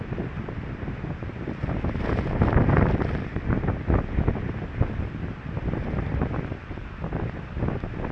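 Strong storm wind gusting across the microphone with heavy rain, in uneven buffets that swell about two to three seconds in.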